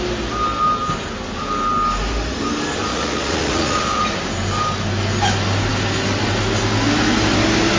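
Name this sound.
reversing alarm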